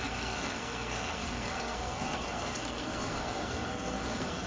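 HO-scale brass model steam locomotive running on its track, its open-frame motor and drive gearing whirring steadily.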